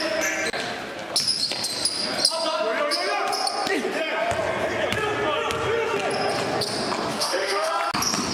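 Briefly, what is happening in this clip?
Basketballs bouncing on a gym floor, with indistinct voices of players and spectators throughout, echoing in the gymnasium.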